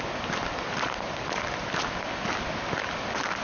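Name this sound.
footsteps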